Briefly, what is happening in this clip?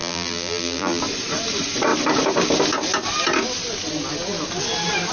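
Food sizzling in hot oil in a pan while a metal ladle stirs and scrapes it, with sharp clinks of metal on metal.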